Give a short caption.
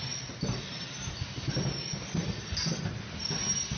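Firefighters breathing hard through SCBA masks, each breath giving a short high tone from the air regulator, over heavy boot steps thudding up stairs.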